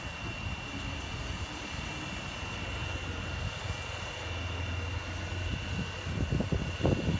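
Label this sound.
diesel locomotive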